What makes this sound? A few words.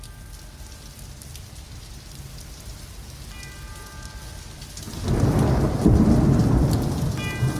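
thunderstorm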